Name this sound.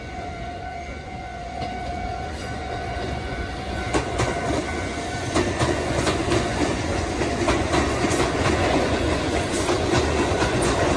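train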